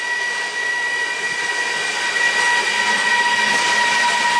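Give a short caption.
Traxx 3 electric locomotive with a container freight train pulling past.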